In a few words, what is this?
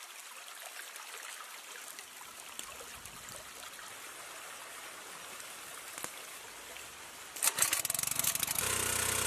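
water pump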